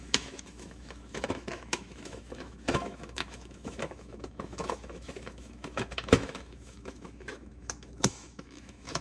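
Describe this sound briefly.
Small plastic parts and paper being handled: irregular clicks, taps and light rustles.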